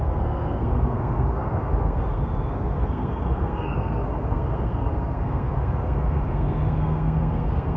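Low, steady rumble of a distant jet airliner passing overhead, with faint short high chirps now and then.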